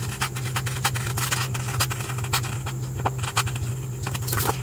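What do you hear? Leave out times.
Paper scissors cutting through a sheet of paper.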